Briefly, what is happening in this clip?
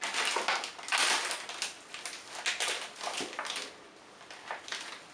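Flour pouring and being shaken from a container into a plastic mixing bowl of wet dough.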